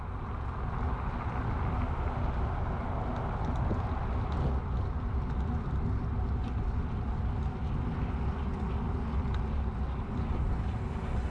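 Wind rumble on a bike-mounted action camera's microphone mixed with tyre and road noise from a bicycle rolling on asphalt. It is a steady low rumble that fades in over the first second.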